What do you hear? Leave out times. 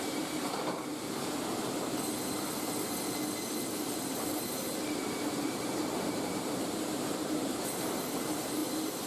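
Sawmill log-handling machinery running: chain conveyors and rollers moving debarked logs, a steady mechanical din with a hum and a high whine that comes and goes. Occasional knocks sound as logs shift on the steel.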